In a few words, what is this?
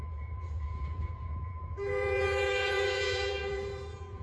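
train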